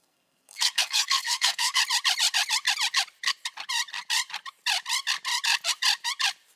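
Bow drill fire-making: a wooden spindle spun back and forth in a notched hearth board by a bow, squeaking sharply with each stroke in a fast, even rhythm. The squeaks start about half a second in, break off briefly twice, and stop near the end.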